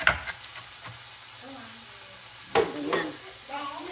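Kitchen knife chopping leafy greens on a wooden cutting board: a few separate sharp knocks, one just after the start and one near three seconds in, with a steady faint hiss between them and a louder knock at the very end.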